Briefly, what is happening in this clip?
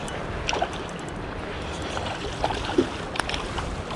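Steady rush of creek water with a few short, sharp splashes and clicks.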